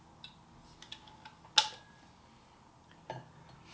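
Handling of a stainless-steel water bottle: a few small clicks, then a sharp metallic clink with a brief ring a little under two seconds in, and a softer knock a little after three seconds as it is set down on the table.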